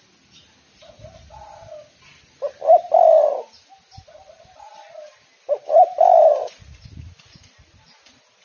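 Spotted dove cooing: softer coos, then a loud phrase about two and a half seconds in and another like it about three seconds later.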